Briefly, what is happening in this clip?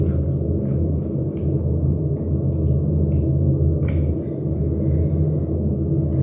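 Wet squelching of raw marinated chicken pieces and vegetables being stirred with a silicone spatula in a plastic bowl, with scattered short clicks and taps of the spatula against the bowl. A steady low hum runs underneath.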